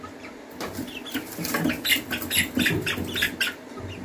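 A group of young chickens, about eight weeks old, calling in many short, high cheeps that come thick and fast from about half a second in and thin out near the end. There is some wing flapping and scrabbling on the steel tank rim mixed in.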